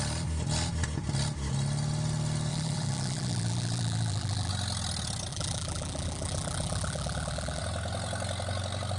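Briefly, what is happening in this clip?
Old Willys jeep engine starting up and pulling away.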